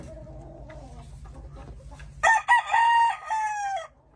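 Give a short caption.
Roosters crowing several times.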